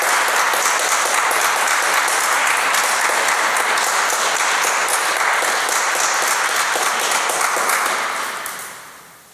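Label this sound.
applause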